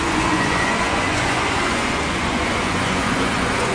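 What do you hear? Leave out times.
City street traffic: cars passing with a steady mix of engine and tyre noise, with a couple of brief sharp clicks.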